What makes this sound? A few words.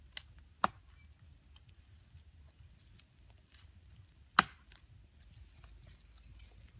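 wood crack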